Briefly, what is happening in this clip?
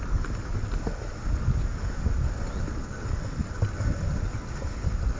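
Wind buffeting the microphone while a mountain bike rolls over a rough dirt singletrack.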